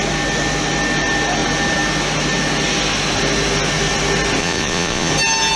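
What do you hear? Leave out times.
CNC edge-banding machine running with its dust extraction: a continuous whir with a few steady tones.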